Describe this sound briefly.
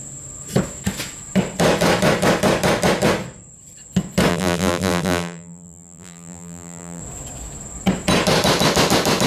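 The rusty metal housing of a Hitachi G13S1 angle grinder being knocked down repeatedly onto a round bar held in a vise.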